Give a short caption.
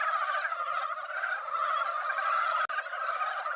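A dense breeding chorus of many Korean brown frogs calling together at a pond, their overlapping calls merging into one continuous, unbroken din. This is the spring spawning gathering, when the males call in numbers.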